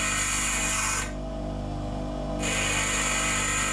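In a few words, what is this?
bench grinder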